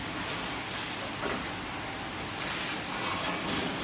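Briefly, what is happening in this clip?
Steady hum of a shrink-film packing line and tile conveyor running, broken by scattered knocks and clatters of cement roof tiles being handled.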